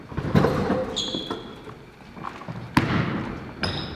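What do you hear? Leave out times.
A basketball thuds on a hardwood gym floor and strikes the backboard and rim during a shooting drill, with short sneaker squeaks between the thuds. Each impact echoes around the large, hard-walled gym.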